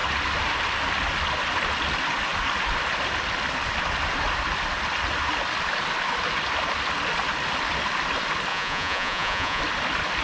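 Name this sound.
stream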